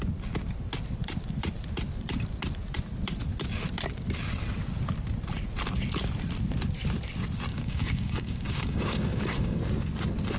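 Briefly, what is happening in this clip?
Pine firewood being split and worked into kindling with a knife: a series of sharp wooden knocks and clicks.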